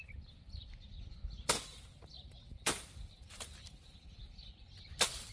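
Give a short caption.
A long-handled hooked blade chopping into date palm fronds. There are three sharp chops.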